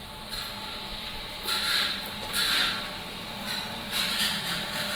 Wujiang St., Jincheng Township - Walking in the Street
Walking in the Street